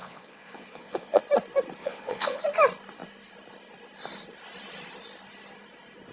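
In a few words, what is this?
laughter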